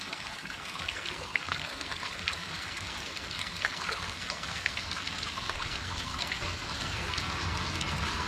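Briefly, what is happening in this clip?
Water running in a small irrigation ditch.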